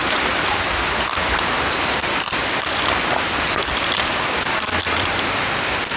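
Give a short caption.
Fresh herb sprigs being stripped and snapped by hand, small pieces dropping onto a stainless steel tray: irregular sharp clicks and snaps, sometimes two or three close together, over a steady faint hiss.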